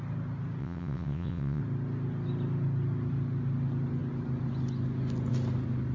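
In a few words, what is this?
vehicle engine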